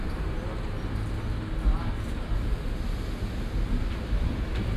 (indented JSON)
{
  "title": "Corniglia, train station - electric bells",
  "date": "2014-09-03 19:28:00",
  "description": "(binaural). two little electric bells attached to the front of the train station, ringing for no particular reason. at first I thought they ring when a train arrives at the station but then I noticed them ringing for long minutes even if no train was coming.",
  "latitude": "44.12",
  "longitude": "9.72",
  "altitude": "9",
  "timezone": "Europe/Rome"
}